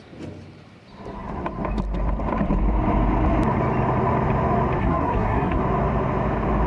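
Tank running, heard close from a camera on its turret: a heavy, steady engine-and-track rumble that swells up about a second in and then holds. Before it, only a few faint clicks.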